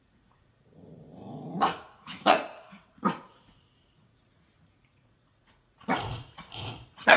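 Young husky-type dog growling, then giving three sharp barks about a second apart; after a pause of a couple of seconds, another quick run of about four barks.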